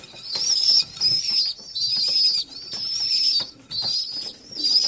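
Newly weaned young pigeons, about three weeks old, giving repeated high-pitched wavering squeaks, about six calls of half a second or so each, with some wing flapping and light pecking clicks.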